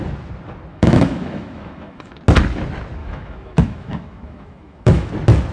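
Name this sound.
fireworks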